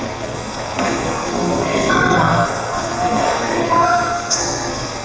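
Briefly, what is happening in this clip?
A basketball bouncing on a hardwood gym floor as a player dribbles up the court. The bounces come irregularly, with indistinct voices in the gym.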